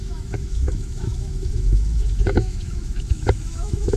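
Outdoor showers running, with water spraying onto a wet concrete floor as a steady hiss. Under it is a low rumble, and a few short knocks are heard, the sharpest near the end.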